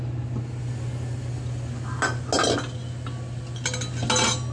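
Steel bowl clanking against an aluminium pressure cooker, two short bursts of metal-on-metal knocks about two and four seconds in.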